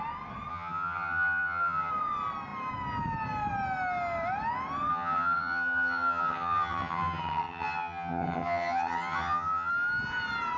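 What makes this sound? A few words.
siren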